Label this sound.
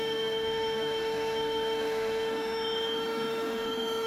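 vacuum cleaner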